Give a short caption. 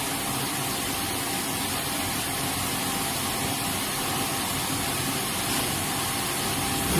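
Mobile cremation furnace running, a steady machine hum as its loading tray slides into the chamber.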